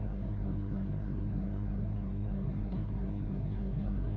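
Steady electrical mains hum, a constant drone of several fixed tones that does not change, with no other sound standing out.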